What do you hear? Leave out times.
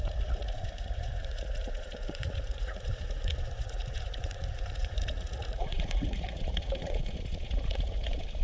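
Underwater ambience picked up by a camera in its housing: a steady watery hiss with many fine clicks and crackles over a low rumble.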